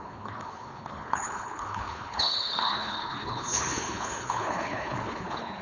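Table tennis rally: the ball clicking off the paddles and the table in turn, about seven hits, some followed by a short high ping, echoing in a large hall.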